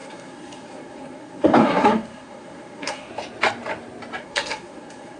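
Kitchen cupboard handling: one louder rattling knock about one and a half seconds in, then a few light clicks as things are moved about on the spice shelf.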